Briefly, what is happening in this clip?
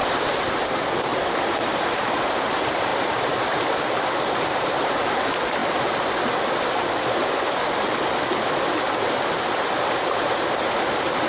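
Shallow, rocky river running over stones.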